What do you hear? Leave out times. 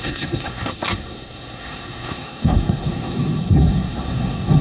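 A single click.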